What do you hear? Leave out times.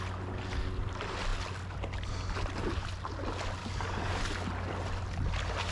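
Wind buffeting the microphone as a steady low rumble, over the hiss and splash of small waves lapping in shallow surf.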